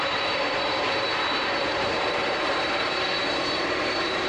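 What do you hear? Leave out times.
Boeing 747-400 freighter's four turbofan engines at taxi power as the jet rolls slowly past close by: a steady jet roar with a thin high whine.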